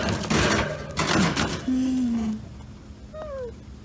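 Irregular rustling, clicking and rattling around a wire rabbit cage in the first second and a half, then a brief low hum and, near the end, a short faint falling squeak.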